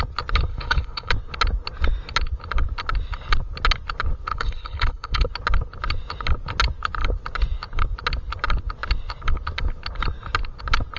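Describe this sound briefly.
A trail runner's footsteps on a mountain path: a steady, even rhythm of footfalls, each a low thud with sharp clicks on top.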